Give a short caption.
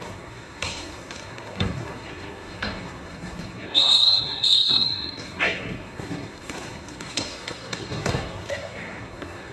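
Echoing sports-hall sound during a goalball match.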